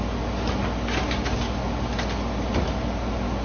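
Light handling of a UV nail lamp's packaging on a table over a steady low hum, with one short thump near the end as something is set down.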